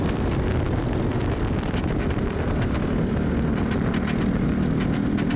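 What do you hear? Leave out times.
Single-cylinder four-stroke kart engine running hard at racing speed, its pitch climbing along the straights and dropping back into the corners.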